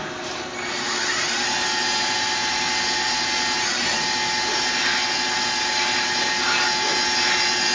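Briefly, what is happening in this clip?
Citizen M32 CNC Swiss-type lathe running at about 5,000 rpm on its spindle and live tools: a steady machine whine over the hiss of coolant spray.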